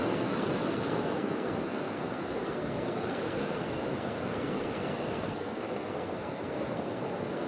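Sea waves washing against a rocky shore: a steady rush of surf that eases slightly over the few seconds.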